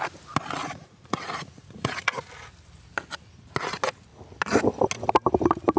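Chopped dragon fruit being scooped out of a large basin with a small metal scoop and tipped into a stone wet grinder: irregular scrapes and sharp knocks.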